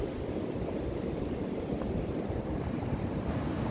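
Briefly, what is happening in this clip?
A fast, shallow mountain river rushing and splashing over boulders in white-water rapids.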